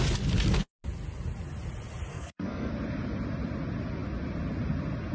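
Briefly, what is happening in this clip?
Storm surf and wind noise. The first part is heard from inside a car.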